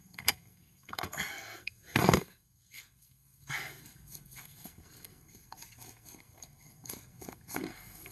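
Clicks, rustles and scrapes of hands and a wrench working the plastic oil filter housing cap loose in the engine bay, with one brief loud rush of noise about two seconds in.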